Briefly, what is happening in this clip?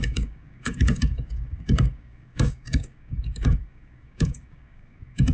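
Typing on a computer keyboard.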